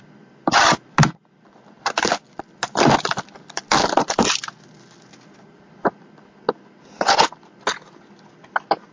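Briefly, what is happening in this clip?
Trading-card pack wrappers crinkling and tearing as packs are opened by hand.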